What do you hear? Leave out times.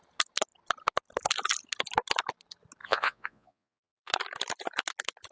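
Small plastic cases cracking and crunching as a car tyre rolls over and flattens them: a run of sharp snaps and crunches, a brief pause.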